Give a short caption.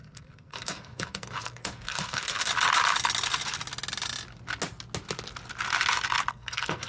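Hands squishing and kneading clear slime filled with plastic pearl beads: sticky crackling and popping with many sharp little clicks.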